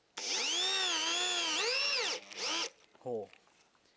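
A corded 500 W Reaim electric drill, run in plain drill mode with a screwdriver bit, drives a screw into an old wooden plank. The motor whine rises, dips and rises again for about two seconds, then cuts off, followed by a short second burst to drive the screw home.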